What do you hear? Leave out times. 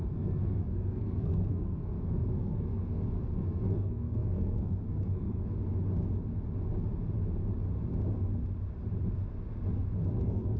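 Steady low rumble of a car driving on the highway: engine and road noise.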